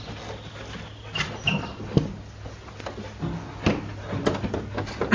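A dog clambering about on a tractor seat and a plastic crate: scattered knocks and scrapes of its paws and claws, with a louder scuffle near the end.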